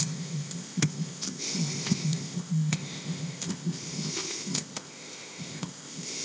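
Needle-nose pliers working the ends of electrical wires to straighten them: irregular sharp clicks and short scrapes of metal on wire, over a steady low hum.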